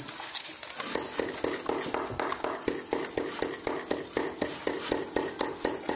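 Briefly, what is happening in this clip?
Bare hands kneading and squeezing raw meat with marinade in an aluminium pot.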